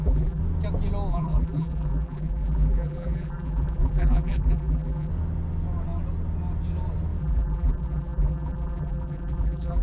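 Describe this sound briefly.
Steady low road and engine drone of a car at highway speed, heard from inside the cabin.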